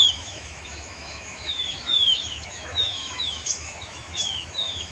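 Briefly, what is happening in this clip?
A flock of sunbirds calling faintly: short, high chirps that fall in pitch, often in twos and threes, repeated on and off throughout.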